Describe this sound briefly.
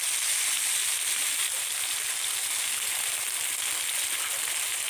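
Chargha chicken pieces sizzling and crackling on a fire-heated stone slab, a steady dense hiss.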